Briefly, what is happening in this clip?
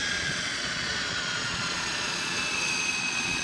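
Aero L-39 Albatros jet trainer's single turbofan engine running at taxi power as the jet rolls close past, a loud steady rush with a high whine.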